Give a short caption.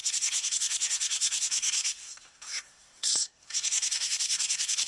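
Sandpaper rubbed by hand in quick short strokes over a small rusty metal cover plate, taking off the rust to bring up the engraved scrolling.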